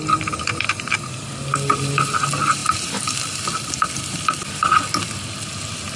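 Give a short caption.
Food frying in hot oil in a pan while a utensil stirs it, scraping and tapping against the pan.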